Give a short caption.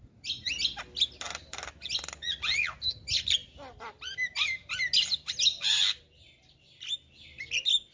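Javan myna singing in bursts: rapid runs of clicking notes mixed with squawks and whistles, broken by short pauses.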